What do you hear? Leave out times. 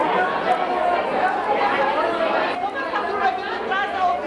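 Crowd chatter: many voices talking over each other.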